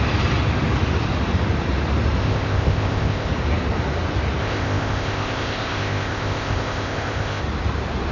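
Electric locomotive running light and moving away along the track, its low rumble slowly fading.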